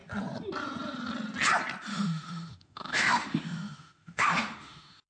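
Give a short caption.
A small dog growling, broken by four sharp yaps or barks.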